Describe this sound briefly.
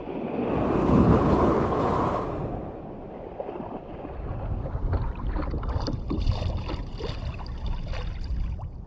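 Water splashing and lapping around a plastic Pelican sit-on-top kayak as it is paddled over choppy water, with wind on the microphone.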